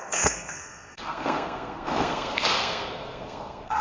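Two sharp thuds close together, then a stretch of rustling, shuffling noise; a steady two-pitch tone comes in near the end.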